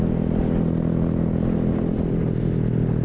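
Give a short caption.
Honda Grom's small single-cylinder four-stroke engine running while riding.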